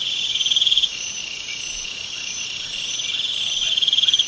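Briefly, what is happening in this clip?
Night chorus of crickets.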